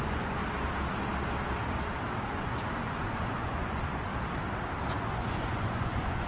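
Steady highway traffic noise: a continuous wash of passing vehicles with a low rumble underneath. A few faint, short high sounds come through about four to five seconds in.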